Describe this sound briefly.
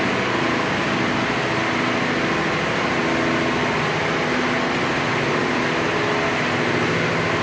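Mitsubishi S12R-MPTA turbocharged V12 marine diesel engine running steadily on its test run after a complete overhaul, a loud, even drone.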